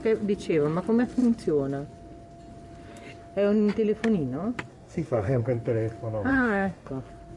Cardano Street, Pavia, Italy - woman stealing the recorder...
this is more a socially-oriented testimony than a field recording. Might be off-topic but worth the case to post it here, as representative of social environment. Originally intended to record sounds of the street, the recorder was put on a window sill at ground floor. I was standing few meters away. An old woman passes by and intentionally puts the recorder in her pocket. When asked to give it back she justified with meaningless responses "is it a phone?" " ah... interesting thing" and heads away qietly. I was intentionally keeping quiet to understand her reactions.